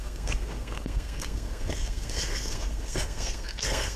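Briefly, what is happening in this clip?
Close-miked biting and chewing of a large fried chicken cutlet: irregular crunches and crackles.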